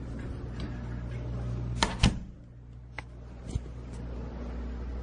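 A door being closed: two sharp knocks of door and latch in quick succession about one and a half seconds in, followed by a few lighter clicks, against a steady low hum.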